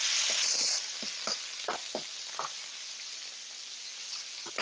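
Shrimp frying in hot oil in a wok: a loud sizzle that drops sharply about half a second in to a quieter steady frying hiss. Scattered sharp clicks of metal tongs and spatula against the wok.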